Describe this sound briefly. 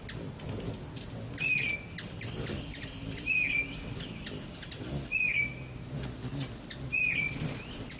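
Backyard songbirds chirping.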